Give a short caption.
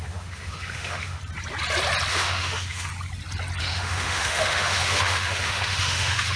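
Small waves lapping and washing onto the shore.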